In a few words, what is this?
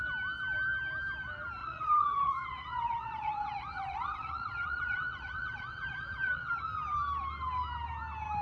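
siren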